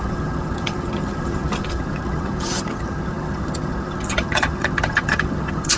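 Cast iron treadle sewing-machine frames and a wooden spacer block being handled and pushed together: a brief scrape a bit under three seconds in, then a cluster of light metallic clicks and taps from about four seconds on, over a steady low hum.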